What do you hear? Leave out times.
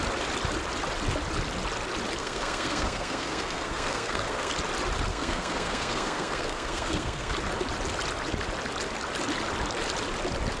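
River rapids rushing steadily.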